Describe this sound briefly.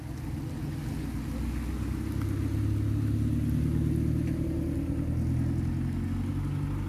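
Off-road 4x4 vehicle engines running.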